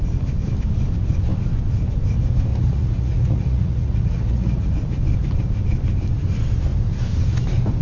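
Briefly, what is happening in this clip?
Quick, repeated scratchy strokes of a small metal scraping tool rubbed over oiled skin on the back, over a steady low hum.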